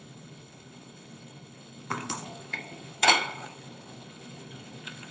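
Choux-pastry rings sizzling steadily in hot frying oil, with a few sharp metallic clinks on a stainless steel bowl as fried rings are lifted into it, about two and three seconds in, the last the loudest.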